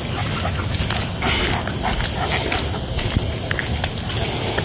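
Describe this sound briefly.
Crickets chirring steadily, over the footsteps of a walker and dogs on pavement.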